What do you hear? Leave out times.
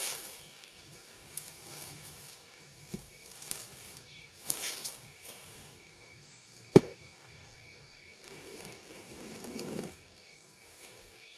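Machete strokes hacking and clearing the black ijuk fibre off a sugar palm (aren) trunk.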